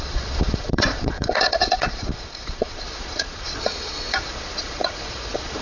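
Small metal clicks and clinks as needle-nose pliers work the fuel-line clamp under a lawnmower carburetor. A quick cluster comes about one to two and a half seconds in, then single clicks roughly every half second.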